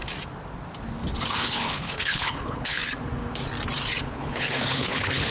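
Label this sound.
plastering trowel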